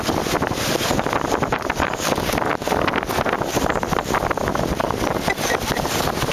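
Strong storm wind from Hurricane Irene buffeting the microphone in rapid gusts, a loud, constant rushing rumble.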